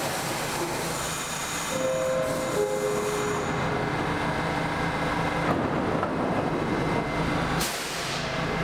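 R68 subway car standing at the platform with its doors open, its equipment giving off a steady loud hum. About two seconds in come a few short tones, each a little lower than the last.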